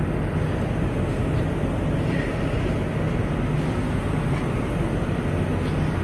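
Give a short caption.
Steady low hum and rushing noise as gasoline drains by gravity from a tanker trailer compartment through its drop hoses into an underground storage tank.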